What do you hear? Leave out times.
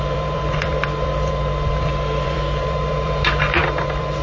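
Steady low electrical hum with a faint high whine, broken by a few light clicks and knocks of small parts being handled while a wheel is taken off a radio-controlled truck.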